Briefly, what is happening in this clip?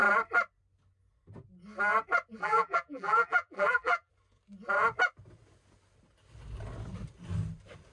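Goose call blown by a hunter, giving runs of quick Canada-goose honks and clucks separated by short pauses.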